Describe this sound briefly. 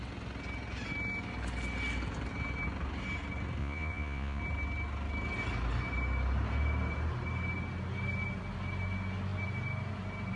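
A vehicle's reversing alarm beeping at one high pitch.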